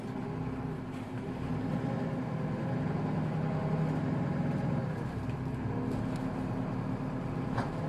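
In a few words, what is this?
bus engine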